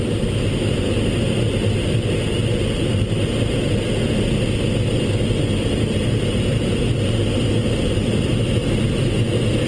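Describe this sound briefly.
Steady rush of air past the cockpit of a Mini Nimbus sailplane in unpowered gliding flight, a constant low-pitched noise that stays level throughout.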